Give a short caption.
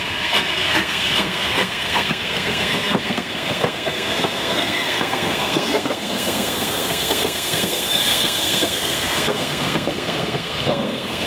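LMS Jubilee Class three-cylinder 4-6-0 steam locomotive moving off with its cylinder drain cocks open, giving a loud, steady steam hiss.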